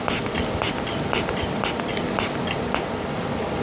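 Rubber hand bulb of an aneroid sphygmomanometer being squeezed to inflate a blood pressure cuff: six short puffs of air, about two a second, stopping about three seconds in.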